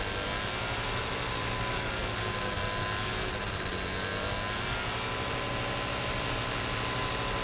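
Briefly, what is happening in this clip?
Paramotor engine and propeller running steadily in flight.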